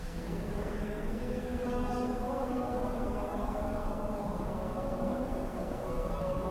Inside the Church: a chorus, the smashing of the church door, people dropping coins for candles